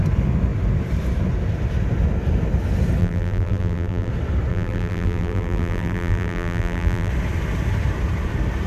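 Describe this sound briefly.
Steady low rumble of a car's road, tyre and engine noise heard from inside the cabin while driving at a constant speed.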